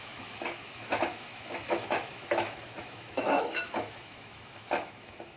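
A long steel ladle stirring jackfruit seeds through a wet masala gravy in a metal pot. It scrapes and clinks against the pot at irregular intervals, about once a second, over a faint steady sizzle.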